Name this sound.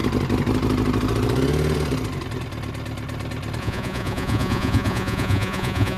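motorcycle engine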